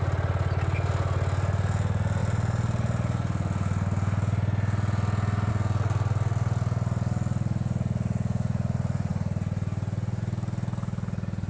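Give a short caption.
The 1968 Gravely Commercial 12 walk-behind tractor's Kohler engine runs at a steady speed while the tractor pushes snow with a front plow blade.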